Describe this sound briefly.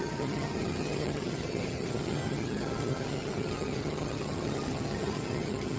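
Steady loud mechanical hum inside an airport apron passenger bus with its engine running, holding one even tone throughout.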